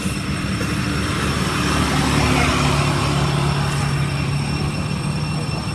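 A motor vehicle engine humming past, swelling to its loudest about halfway through and then easing off.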